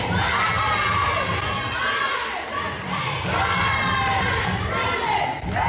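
A group of young female cheerleaders screaming and cheering together in excitement at a stunt. The shouting comes in two swells, dipping about halfway through.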